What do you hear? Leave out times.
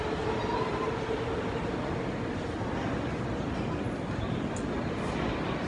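Metro train accelerating with a rising motor whine over a steady rumble, heard from the station escalator.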